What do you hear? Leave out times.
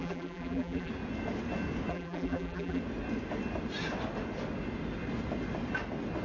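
Freight wagons of a long steel train rolling past, a steady loud rumble with wheels clicking rhythmically over the rail joints.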